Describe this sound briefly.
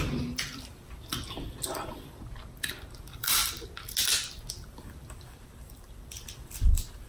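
Close-miked eating sounds: chewing and lip smacks, with irregular sharp cracks and snaps from snow crab legs being pulled apart by hand.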